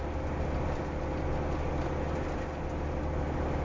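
Steady drone inside a semi-truck's cab cruising at highway speed: diesel engine and road noise with a constant low hum and no change in pitch.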